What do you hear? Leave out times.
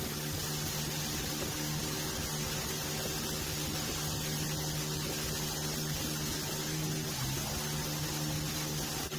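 Rushing shallow river water and wind on the microphone.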